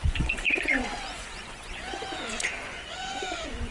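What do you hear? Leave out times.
Birds chirping and pigeons cooing.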